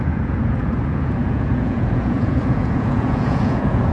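Steady low rumble of outdoor ambient noise.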